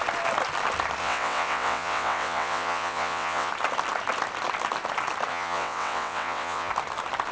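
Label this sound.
audience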